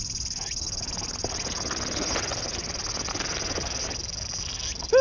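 Cicadas droning steadily in a high, finely pulsing chorus. A loud wavering cry breaks in near the end.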